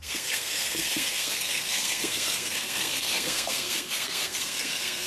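Garden hose spray nozzle spraying water onto the leaves of a potted basil plant, a steady hiss that starts under half a second in.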